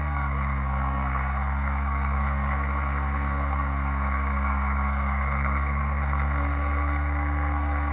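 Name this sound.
engine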